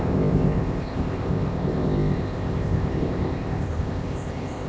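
Steady low rumble of distant vehicle noise, with a few faint high chirps over it.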